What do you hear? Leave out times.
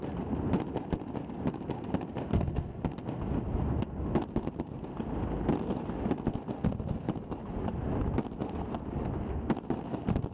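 Fireworks display: aerial shells and comets going off in a dense, continuous barrage of bangs and crackle, with no pause.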